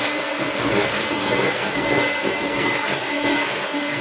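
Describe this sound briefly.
Handheld electric mixer starting up.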